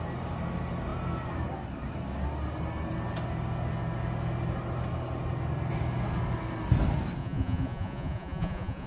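Front-loading garbage truck running steadily, with a pitch that falls and rises as it works its lift arms. A single loud clank comes about six and a half seconds in.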